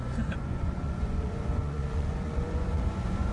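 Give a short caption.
1994 Honda Prelude's 2.2-litre four-cylinder engine accelerating hard from a standstill in a 0-60 run, heard from inside the cabin.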